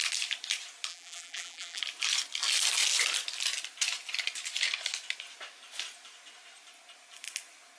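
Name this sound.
plastic wrapper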